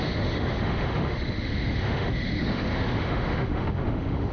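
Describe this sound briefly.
Wind buffeting the microphone on a moving e-bike, over the high whine of its electric motor.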